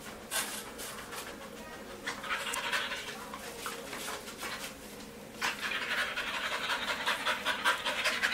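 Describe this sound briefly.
Dog panting fast and steadily.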